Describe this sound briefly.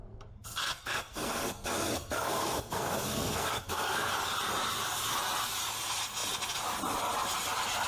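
Compressed-air blow gun blasting around a diesel engine's injectors to clear out dirt: first a few short bursts of hissing air.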